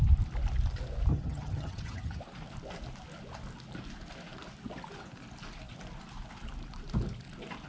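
Water lapping and trickling softly against a kayak hull, with small ticks and splashes. Low rumbles come in near the start and again about six and a half seconds in.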